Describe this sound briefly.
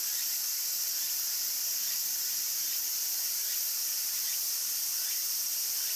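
A chorus of cicadas buzzing in a steady, high-pitched drone that never lets up.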